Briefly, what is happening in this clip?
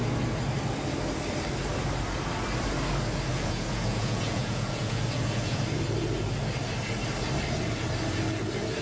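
Classic American muscle cars' engines and exhausts running as the cars drive slowly past one after another.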